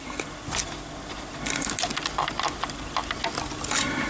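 Light clicks and taps of a metal miniature and plastic bases being handled on a desk, with a short whir of a camera lens motor a little after three and a half seconds in.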